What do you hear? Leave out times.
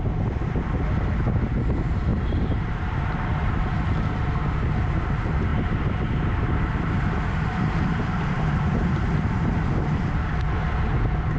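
Steady wind rushing over the microphone at road-racing speed, over a low rumble of bicycle tyres on the road.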